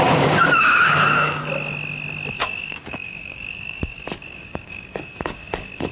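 A car's tyres screech for about two seconds, then give way to crickets chirring steadily at a high pitch, with scattered sharp clicks.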